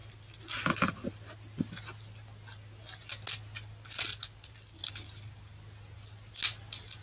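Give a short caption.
Scissors snipping at something small and stiff: an irregular series of short, sharp snips and clicks, about a dozen.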